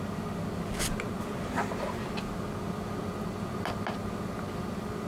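Small clicks and taps of alligator-clip test leads and a handheld plastic component tester being handled, with two sharp clicks close together about four seconds in, over a faint steady hum.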